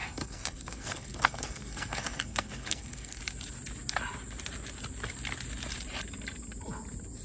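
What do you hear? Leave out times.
Dry wood and bark being broken and handled by hand at a small cooking fire: scattered snaps, cracks and rustles.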